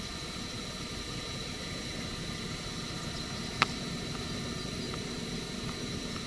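Car running, a steady low rumble, with one sharp click about three and a half seconds in.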